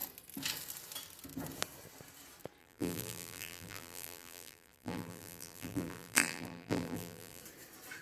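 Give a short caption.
An oiled half-potato on a fork rubbed back and forth along the stainless-steel rod grates of a Weber Genesis Gold gas grill to season them: uneven scraping strokes, with the fork now and then clinking against the metal rods.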